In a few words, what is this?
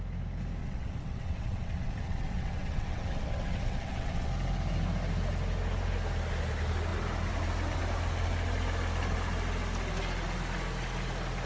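tractor engine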